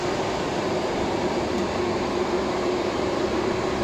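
Steady cockpit noise of a Beriev Be-200 amphibious aircraft in flight: its two D-436TP turbofan engines and the airflow make an even drone, with a steady hum running through it.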